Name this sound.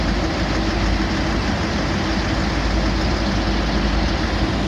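train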